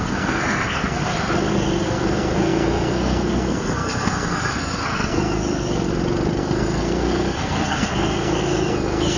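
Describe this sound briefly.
Small go-kart engine running hard under the driver, its note cutting back and picking up again over and over as the throttle is lifted and reapplied through the corners.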